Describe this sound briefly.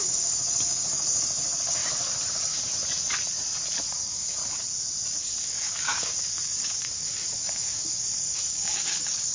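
Steady, high-pitched chorus of insects, unbroken throughout, with a few faint short clicks and rustles.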